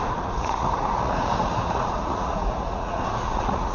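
Steady ice-rink noise of hockey skates on the ice, with a sharp clack about two thirds of a second in.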